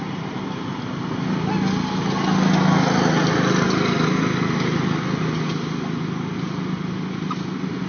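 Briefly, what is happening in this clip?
Road traffic: a steady rumble from vehicles.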